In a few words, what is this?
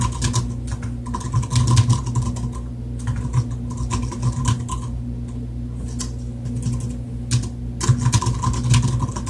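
keyboard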